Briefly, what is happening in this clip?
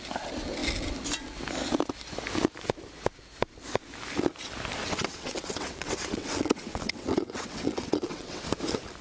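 Irregular sharp clicks, crackles and rustling of outdoor gear being handled close by.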